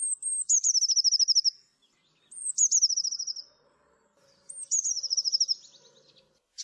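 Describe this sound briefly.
Eurasian blue tit singing.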